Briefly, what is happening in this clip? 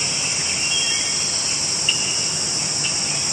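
A steady, high-pitched insect chorus, like trilling crickets, with scattered short bird chirps throughout.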